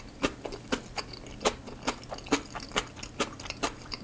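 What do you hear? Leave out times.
Close-miked chewing with crisp crunches as a person bites into and eats fried shrimp tempura.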